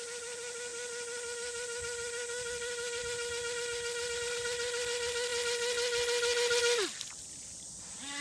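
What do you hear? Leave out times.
Radio-controlled speedboat's motor running at speed with a steady high whine, growing louder as the boat comes closer.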